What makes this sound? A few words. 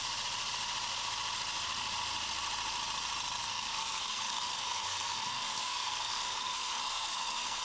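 electric drill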